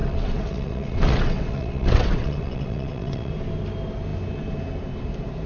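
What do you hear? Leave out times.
MAN Lion's City G articulated bus's six-cylinder diesel and drivetrain heard from inside the moving bus, with a thin high whine that rises and falls with the engine.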